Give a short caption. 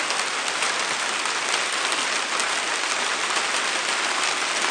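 Steady rain falling, a dense even hiss of many small drops.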